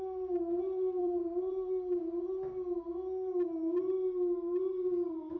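A man's voice imitating a howling snowstorm wind: one long, wavering 'hoooo' at a steady pitch, with a few faint taps.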